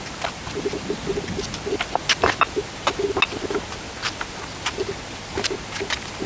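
Scattered light clicks and taps of a steel vernier caliper and a metal part being handled on a milling machine table, with one sharper click about three and a half seconds in.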